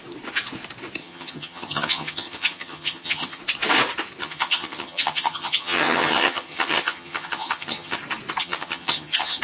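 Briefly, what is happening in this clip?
Close-miked eating sounds: crisp bites and wet chewing of watermelon and enoki mushrooms in red sauce, full of sharp irregular clicks and crackles.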